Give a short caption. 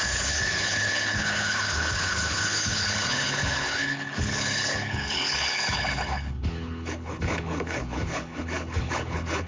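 Plunge-cut track saw running along its guide rail through a wooden beam.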